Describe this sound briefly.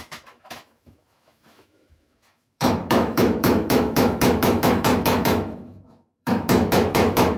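Hammer tapping down the flange of a Ford Escort Mk1's sheet-steel wing: a few light taps.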